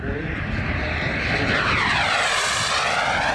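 Small gas-turbine engine of a radio-controlled Jet Legend F-16 model jet making a low pass: a whooshing whine that swells about one and a half seconds in, its tone sweeping down and back up as the jet flies by.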